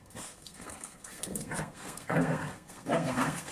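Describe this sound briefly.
Big dogs, a Kuvasz and a Boerboel, growling and snarling at each other in short bursts as they scuffle.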